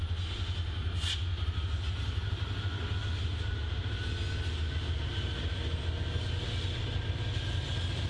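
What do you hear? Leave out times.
Freight train rolling past.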